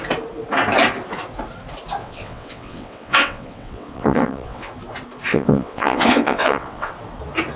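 Irregular metallic clatter and knocks as an aluminium stepladder is moved, set up and climbed, with things handled around it.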